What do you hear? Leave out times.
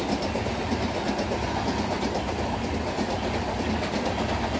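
Tejas Rajdhani Express coaches passing by, their wheels clattering rhythmically over the rail joints.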